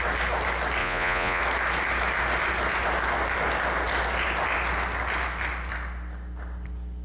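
A congregation applauding: many hands clapping together, tapering off about six seconds in.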